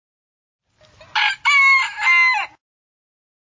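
Golden Sebright bantam rooster crowing once, a cock-a-doodle-doo in several parts, starting about half a second in and lasting under two seconds.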